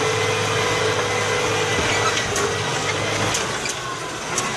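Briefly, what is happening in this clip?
Fendt 312 tractor's diesel engine running steadily as the tractor drives.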